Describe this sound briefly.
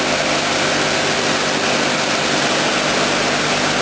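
HK-0104/B bridge saw's water-cooled circular disc cutting through a stone slab: a steady hiss of the cut over a low, even hum from the blade motor.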